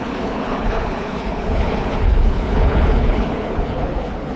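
Jet noise from a formation flyby of a KC-135R Stratotanker, with four CFM56 turbofans, and two F-16 Fighting Falcons: a steady rumble that swells about two seconds in.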